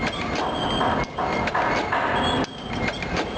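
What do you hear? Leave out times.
Automatic filter-paper tea bag packing machine running continuously: a steady, rapid clatter of clicks and knocks from its mechanism.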